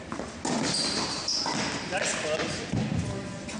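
Tennis ball struck by rackets and bouncing on an indoor hard court, a few sharp knocks echoing in the hall, the loudest about three seconds in. A sneaker gives a short high squeak on the court in between.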